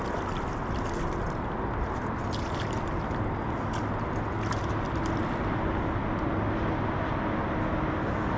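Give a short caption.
Lake water sloshing and lapping against a kayak hull, with splashing and dripping from a landing net as a fish is netted and lifted aboard, over steady wind rumble on the microphone.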